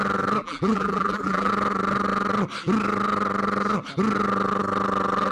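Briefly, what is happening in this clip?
A preacher's voice, loud through a hand-held microphone and PA, chanting in tongues in a rapid stream of syllables on one steady pitch.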